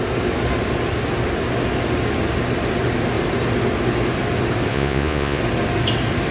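Steady low drone of a ro-ro ferry's engines, heard from the open deck, under an even rushing noise.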